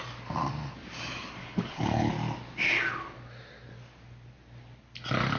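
A man snoring, three drawn-out snores a couple of seconds apart, with a short high falling squeal from a small child between the second and third.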